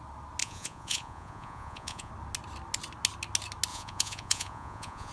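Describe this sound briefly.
Knife blade scraping the plastic coating of a Roland 80017A voice chip in many short, irregular, quiet strokes, scoring the casing so acetone can soak into it.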